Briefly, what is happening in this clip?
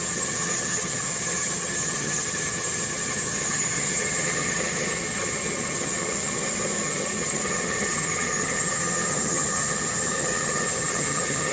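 A blowtorch hissing steadily as it heats the hot bulb of a 1949 Bolinder-Munktell BM20's hot-bulb engine before starting. The hiss carries a few steady whistling tones.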